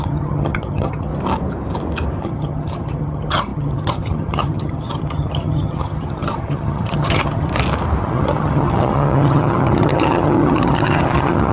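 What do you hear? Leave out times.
Crunching bites into the crispy skin of a pork knuckle, with chewing in between.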